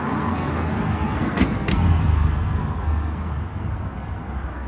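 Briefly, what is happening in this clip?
Cars driving past on a city street.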